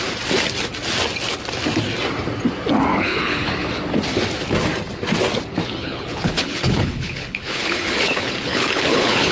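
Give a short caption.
Plastic trash bags rustling and crinkling as gloved hands dig through them, with frequent sharp clicks and knocks of items being shifted.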